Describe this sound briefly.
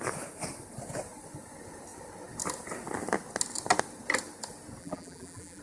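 Handling noise: irregular small clicks, rustles and crackles.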